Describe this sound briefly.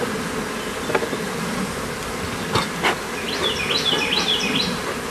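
Honeybees buzzing in a steady hum around an open hive during a nuc installation, with a few sharp wooden knocks as the hive frames and cover are handled.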